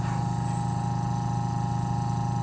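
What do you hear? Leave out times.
Small electric fan motor running steadily on a homemade jig, spinning a fan rotor on its shaft, with a low hum and a steady whine.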